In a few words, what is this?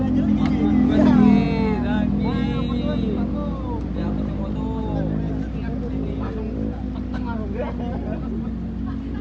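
vehicle engine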